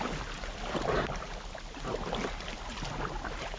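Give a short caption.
Kayak paddle strokes: faint, irregular splashing as the paddle blades dip into the water and water runs off them.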